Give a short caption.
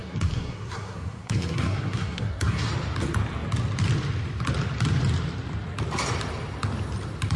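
Several basketballs bouncing on a hardwood gym floor, dribbled and bounced at irregular intervals, the bounces overlapping.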